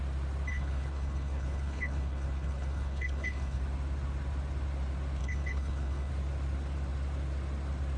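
Short high touch-confirmation beeps from an aftermarket touchscreen car stereo as it is tapped: six in all, two of them in quick pairs. Under them, a steady low hum in the car's cabin.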